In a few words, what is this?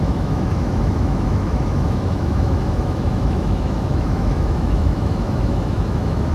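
car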